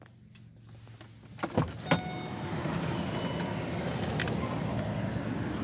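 Range Rover Sport's driver-side power window being lowered: two clicks about two seconds in, then a steady hum as outside traffic noise comes in through the opening.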